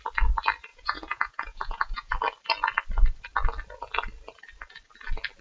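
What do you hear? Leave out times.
Irregular clicks and taps of a computer keyboard and mouse as a formula is typed into an equation editor, with a few dull low thuds among them.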